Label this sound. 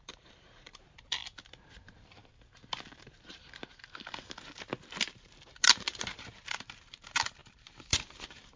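shrink wrap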